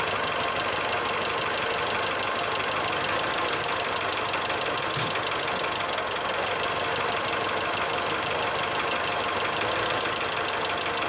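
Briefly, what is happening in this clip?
Mitsubishi Strada Triton's four-cylinder engine idling with a rough, rapid tak-tak-tak knock during an injector cut-out test on injector number 1. The mechanic suspects the number 1 injector is behind the knock.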